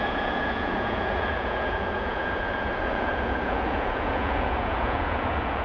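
Boeing 737 jet engines running loud during the landing rollout just after touchdown, a steady roar with a high whine that fades out about four seconds in.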